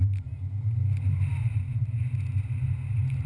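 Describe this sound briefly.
Ford Fiesta ST's turbocharged 1.6-litre four-cylinder engine pulling the car hard through an autocross course, heard from a camera mounted on the hood.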